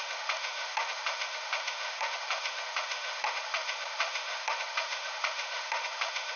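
Vinyl record surface noise: a steady crackle with scattered clicks and a louder pop about every second and a quarter.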